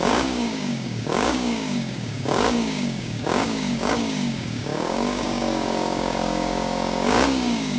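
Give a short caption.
2015 Kawasaki Ninja 300's parallel-twin engine revved in neutral through an eBay Yoshimura-style carbon slip-on exhaust.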